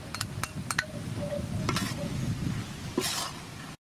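Metal spatula clinking and scraping against a steel wok as squid and leek stir-fry with a light sizzle: a run of sharp clicks in the first second or so, and a longer scrape about three seconds in.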